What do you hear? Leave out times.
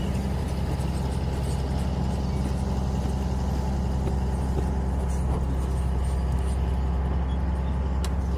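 Bulldozer's diesel engine running steadily, a constant low drone.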